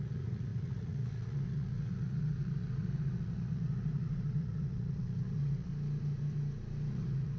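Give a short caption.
Polaris RZR XP 1000 side-by-side's twin-cylinder engine running steadily under way, its pitch shifting only a little.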